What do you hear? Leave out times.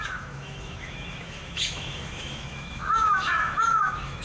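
Flock of crows cawing in repeated bouts of hoarse calls, several birds at once.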